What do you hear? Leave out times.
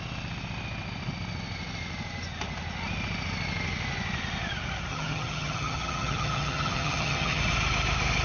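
Harley-Davidson Street Bob 114's Milwaukee-Eight 114 V-twin running as the bike is ridden toward the camera.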